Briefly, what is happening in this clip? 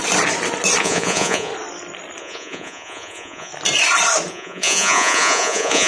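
Metal spatula stirring and scraping around a metal kadai of bubbling jaggery syrup in repeated strokes, with a sizzling simmer underneath.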